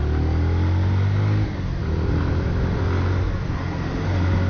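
Motorcycle engine running steadily in traffic, its low note dipping briefly about one and a half seconds in.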